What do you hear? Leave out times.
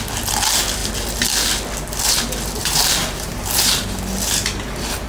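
Close-miked crunching and chewing of crispy fried lumpia shanghai.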